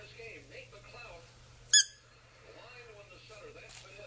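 A squeaky rubber toy ball squeezed once, giving a single short, high squeak about halfway through.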